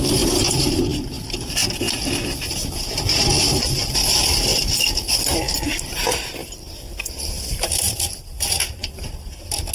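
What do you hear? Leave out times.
Scraping and clicking of flexible aluminium vent liners being worked onto a gas fireplace insert's exhaust and intake collars.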